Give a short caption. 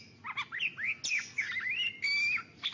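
A flock of small pet parrots chattering: a dense, continuous run of short, quick chirps and warbling calls from several birds calling over one another.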